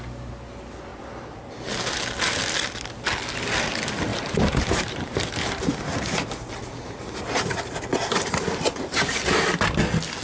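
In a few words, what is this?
plastic wrap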